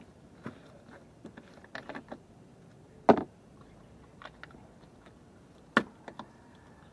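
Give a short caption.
Hands handling an oil filter box and a plastic motor-oil jug: scattered sharp knocks and clicks.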